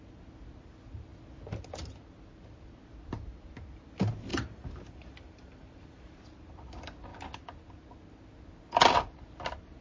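Scattered light clicks and taps of small hard objects being handled, each short and separate, with the loudest knock about nine seconds in.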